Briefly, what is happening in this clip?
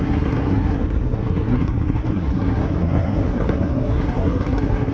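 Motorcycle engine heard onboard during a track lap under heavy wind rush.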